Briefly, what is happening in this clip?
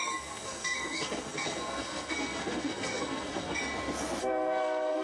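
Metra commuter train passing through the station, sounding its horn in three short blasts.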